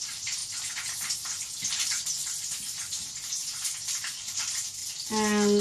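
Breaded chicken drumsticks frying in sunflower oil in a pan: a steady sizzling hiss full of small crackles. A brief voiced hum cuts in about five and a half seconds in.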